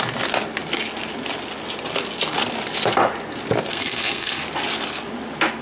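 Board game expansion packaging crinkling and crackling as it is handled, in quick irregular crackles with a sharper one about three seconds in.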